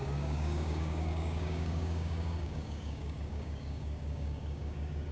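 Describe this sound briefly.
Engine of a Gehl 540 articulated wheel loader running as it drives a feed pusher along the alley, its note rising and falling.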